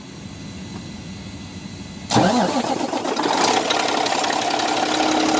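Diesel truck engine starting: after a quiet stretch it fires abruptly about two seconds in and keeps running at a steady idle.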